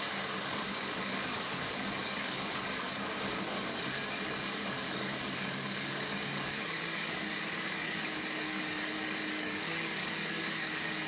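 Countertop blender running on fruit chunks, ice and wine: a loud, steady motor noise whose pitch shifts about six and a half seconds in. It is switched off abruptly just before the end.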